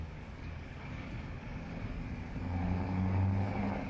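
Road traffic passing, with a deep engine note that grows louder about two and a half seconds in and eases off near the end.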